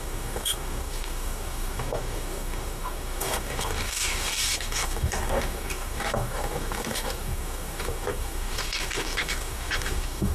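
Light handling noises as a strip of roll film is laid across a small light box and a clear acrylic sheet on plastic hinges is lowered onto it: rustling in the middle, then a few sharper plastic clicks and taps, the loudest about eight and a half seconds in.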